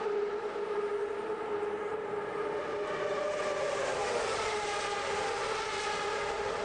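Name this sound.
race car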